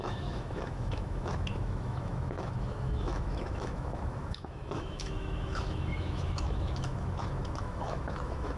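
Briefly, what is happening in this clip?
Close-up eating sounds of a man eating rice and curry by hand: chewing with many wet smacks and clicks of the lips and tongue, over a low steady hum.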